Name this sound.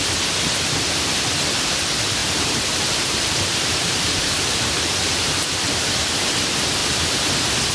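rain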